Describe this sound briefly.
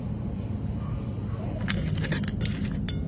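Stainless steel bowl clinking as a hand mixes flaked tuna cat food in it.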